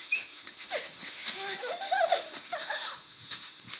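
Yorkshire terriers whining and yipping in short rising and falling calls as they play-tussle, amid quick light clicks.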